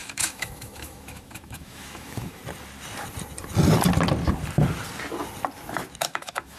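Scattered metallic clicks and scrapes of hands and a tool working on a chainsaw's bar and chain while the chain is tensioned, with a louder clatter about three and a half seconds in.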